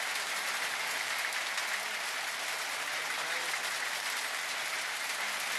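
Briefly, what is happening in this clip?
Hailstones falling thickly onto concrete paving and gravelly ground: a dense, steady rush of countless small impacts.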